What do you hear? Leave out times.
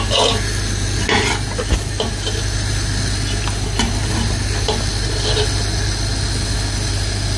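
A metal spoon stirring a thick peanut-butter stew, clinking and scraping against the cooking pot.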